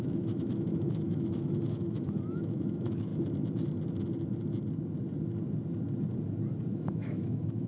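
Steady noise of a jet airliner's engines and rushing air heard inside the passenger cabin during the climb after takeoff, with a low steady hum in it. A single short click comes near the end.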